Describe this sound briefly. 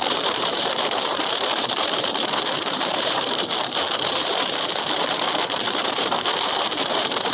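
Steady rushing noise of a moving motorcycle, engine and wind together.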